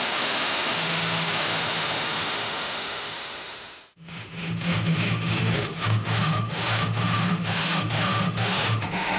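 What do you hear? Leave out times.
Bench grinder running steadily while steel is ground against its pink abrasive wheel.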